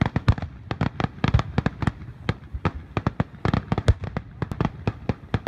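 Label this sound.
fireworks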